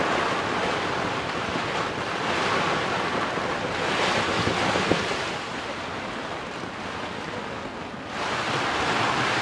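Heavy rain and strong wind over a sailboat's deck: a steady rushing hiss that eases off a little midway and grows louder again about three-quarters through.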